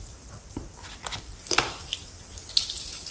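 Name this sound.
hand mixing food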